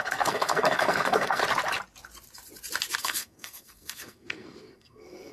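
Toothbrush bristles scrubbing a plastic car air-vent diffuser in soapy water: a rapid scratchy brushing for about two seconds, a shorter burst about two and a half seconds in, then only faint handling clicks.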